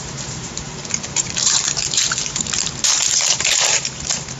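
Trading card pack wrapper crinkling and crackling as it is handled, in a cluster of short bursts between about one and four seconds in.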